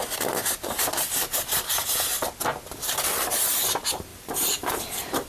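A sheet of colored construction paper rustling and crackling as it is handled and folded in half, with a longer rubbing hiss about two-thirds of the way through as the fold is pressed.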